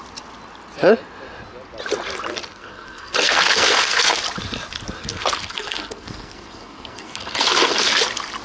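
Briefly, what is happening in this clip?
Hooked catfish thrashing at the water's surface as it is pulled in on a set line.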